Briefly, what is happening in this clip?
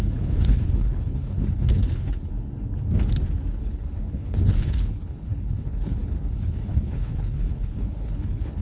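Steady low rumble of a car's road and engine noise heard from inside the cabin while driving on wet pavement.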